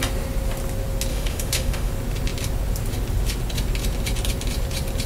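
Small machine screws and metal standoffs being handled and threaded together by hand, making faint, irregular light clicks and ticks, over a faint steady hum.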